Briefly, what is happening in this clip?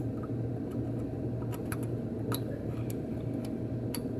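Metal dental pick pushing on the pins of a desoldered DIP socket in a circuit board's plated through-holes, giving several sharp little clicks and snaps at irregular intervals as the pins are checked for breaking free of leftover solder. A steady low hum runs underneath.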